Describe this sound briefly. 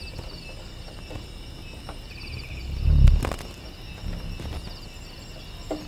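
A chorus of night-calling insects.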